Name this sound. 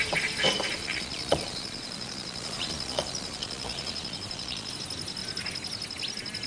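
insects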